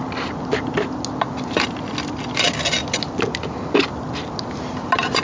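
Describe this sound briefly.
Serving utensils scraping and knocking against wooden plates as mashed potato and sausages are dished up: scattered short clicks and knocks.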